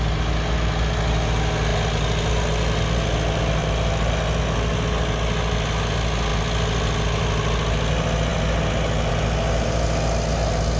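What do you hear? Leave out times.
Allis-Chalmers farm tractor engine running steadily at low speed as the tractor is driven slowly, with no revving.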